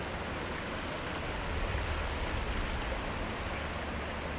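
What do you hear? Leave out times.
Steady rushing of a stream's flowing water.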